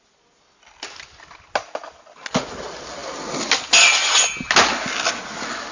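Skateboard: a few light clicks, then wheels rolling on concrete with several sharp clacks, a harsh scrape a little past three and a half seconds in, and a loud slap about four and a half seconds in.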